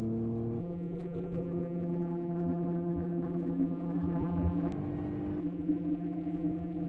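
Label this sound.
car engine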